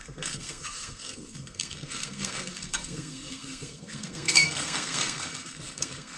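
Metal cooking utensils and pots clinking and scraping in small knocks, with one louder ringing clink about four seconds in.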